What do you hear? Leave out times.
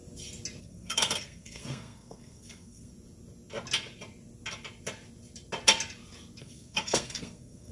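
Steel center rail being fitted into the slotted uprights of gondola store shelving.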